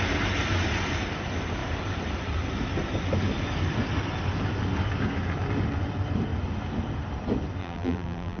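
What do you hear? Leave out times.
Railway coaches of a charter train rolling past along a platform, wheels clicking over the rail joints.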